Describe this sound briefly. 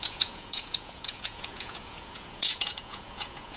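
Small 8 mm socket tool working the screws of a motorcycle clutch pressure plate: irregular metallic clicks and clinks, metal on metal, as the screws are tightened evenly to compress the clutch spring.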